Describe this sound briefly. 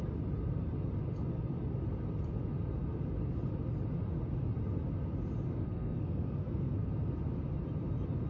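Steady low roar inside the cabin of an Airbus A320 on approach to landing: engine noise and the rush of air over the extended flaps, heard from a window seat.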